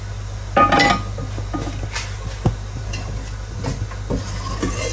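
Kitchen dishes and utensils clinking: a short cluster of clinks with a brief ring about half a second in, then a few light taps, over a steady low hum.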